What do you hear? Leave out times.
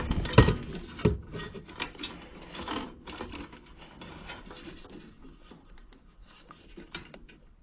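Irregular clicks, light clanks and rustles of a breaker block on its sheet-metal mounting plate, and its wires, being handled and refitted inside an air handler cabinet.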